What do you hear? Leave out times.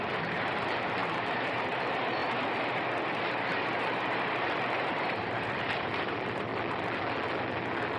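Diesel-hauled freight train running at speed: a steady rumble of wheels on rail.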